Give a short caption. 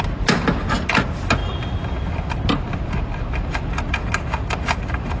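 Scattered light clicks and metallic clinks of hand work in an open car engine bay, refitting the accelerator cable, with a few sharper knocks among them, over a steady low rumble.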